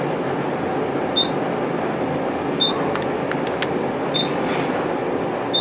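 Dover traction elevator car travelling up under steady ride noise, with a short high floor-passing beep about every second and a half as it passes each floor.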